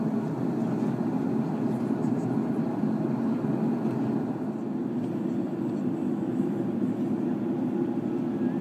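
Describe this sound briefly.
Steady cabin noise inside an Airbus A340-600 airliner in flight: an even, low rush of airflow and engine drone.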